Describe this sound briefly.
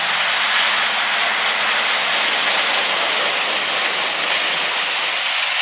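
Bandit 1850 wood chipper with a Caterpillar diesel engine running while it chips logs and blows a stream of wood chips out of its discharge chute: a steady, dense rushing noise with no separate strokes.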